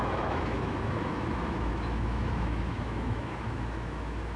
Millport, Isle of Cumbrae, Scotland - midnight water's edge
water lapping, mast rigging and seals on the island just across from the bay
North Ayrshire, UK, 23 May 2010